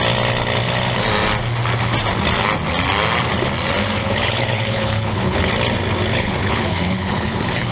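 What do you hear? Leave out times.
Compact demolition derby car's engine revving up and falling back again and again as it is driven hard, heard from inside the cab, with a few sharp knocks.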